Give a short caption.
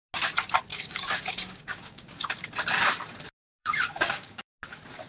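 Aluminum foil crinkling and rustling in irregular bursts as it is pulled and pressed over a baking dish. The sound cuts out completely several times for a moment.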